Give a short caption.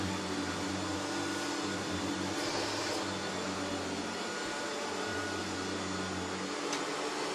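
Hoover Turbopower 3 U2880 upright vacuum cleaner running steadily while cleaning carpet.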